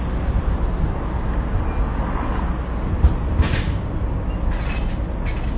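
Steady low rumble of outdoor background noise, with a few short clicks and rustles about halfway through and near the end.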